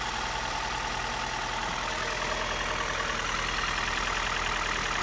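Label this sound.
car engine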